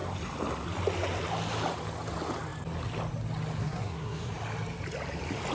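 Outdoor wind and water ambience at a riverbank: a steady low rumble of wind on the microphone over water washing at the shore.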